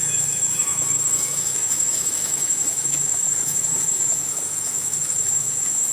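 Insects trilling, a steady high-pitched buzz that never breaks, over a faint low hum.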